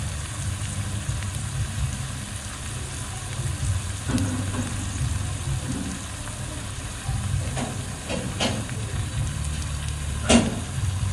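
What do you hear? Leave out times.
Food sizzling in hot oil in a miniature wok.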